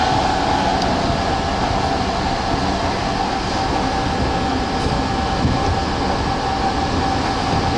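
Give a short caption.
Interior running noise of an E217 series electric commuter train, heard from inside a motor car by the door. Steady rumble of wheels on rail with a level whine and a few scattered clicks.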